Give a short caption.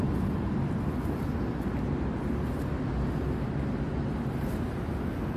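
Steady ambient rumble and hiss with no distinct events, the background noise of a large half-built stadium. Faint distant hums come and go.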